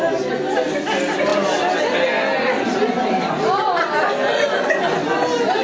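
A group of people all talking at once, with many overlapping conversations mixing into a steady chatter.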